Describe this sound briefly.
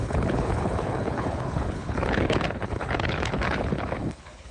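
Wind buffeting the microphone of a moving motorbike over the bike's engine running.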